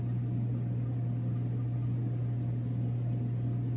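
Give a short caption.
Large floor-standing planetary mixer running steadily at low speed, its paddle beating thin cheesecake batter in a steel bowl: an even motor hum.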